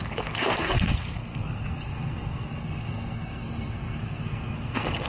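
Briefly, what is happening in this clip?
A hooked bowfin, still fighting hard, thrashing at the water's surface right at the bank. It throws a few bursts of splashing.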